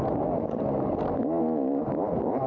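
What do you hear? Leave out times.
250 cc off-road dirt bike engine being ridden hard, revving up and down over and over as the throttle is worked.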